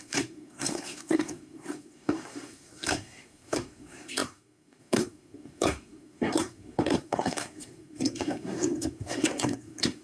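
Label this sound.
slime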